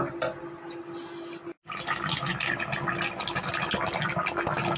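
Fish curry boiling hard in a metal kadhai, bubbling and popping densely. Before it, a steady hum and a couple of sharp clicks, broken by a brief dropout a little under two seconds in.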